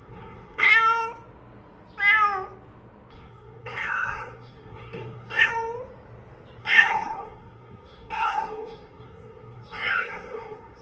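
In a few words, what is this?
cat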